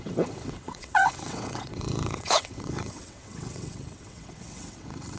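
Grey tabby cat purring steadily close to the microphone while being petted. A brief high chirp comes about a second in, and a single sharp click, the loudest sound, about two and a half seconds in.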